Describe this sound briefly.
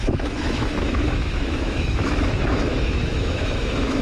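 Wind buffeting the action camera's microphone while a mountain bike rolls fast down a dirt bike-park trail, with tyres and the bike rattling over the ground.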